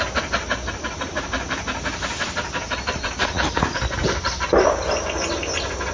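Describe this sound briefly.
Australian cattle dog panting in a quick, even rhythm, with a few sharp clicks scattered through.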